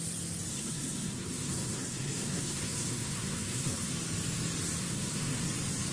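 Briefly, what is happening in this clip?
Gravity-feed compressed-air paint spray gun hissing steadily as paint is sprayed, over a steady low hum.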